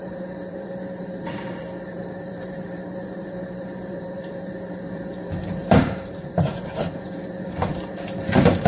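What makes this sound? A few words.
frying oil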